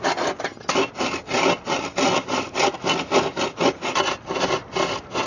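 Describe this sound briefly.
Agawa Canyon Boreal 21 folding bow saw cutting a notch into a treated wood post, quick, steady back-and-forth strokes of the toothed blade rasping through the wood.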